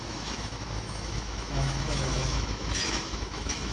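Steady low rumble of outdoor street noise, with a brief low hum about two seconds in and a short scuffing noise near three seconds.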